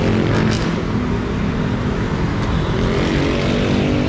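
A motor vehicle's engine running steadily, a constant low hum with an even noise over it.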